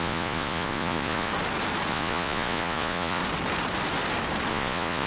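Strong wind rushing over the microphone above a rough, whitecapped sea, a loud steady rumble with no letup.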